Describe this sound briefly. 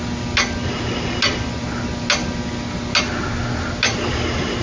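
Wooden-geared Black Forest-style clockwork mechanism ticking steadily.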